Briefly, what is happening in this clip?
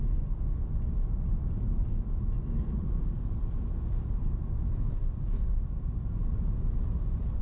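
Steady in-cabin drone of a 2009 Audi S5's 4.2-litre V8 and its tyres on a wet road while cruising at an even speed. It is a low, unbroken rumble with no gear changes or revs.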